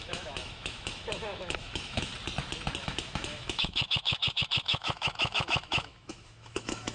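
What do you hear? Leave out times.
Airsoft gun shots: scattered single cracks.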